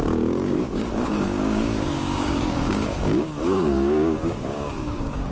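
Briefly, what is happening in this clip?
Motocross bike engine heard from the handlebars while riding a dirt track, revving up and falling back over and over as the throttle is opened and closed through the corners and straights.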